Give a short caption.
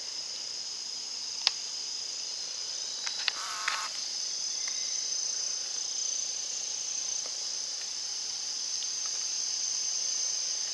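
Steady high-pitched chorus of insects trilling continuously.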